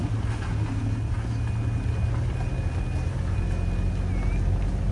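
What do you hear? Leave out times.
Steady low engine rumble from a moving vehicle, with wind noise on the microphone.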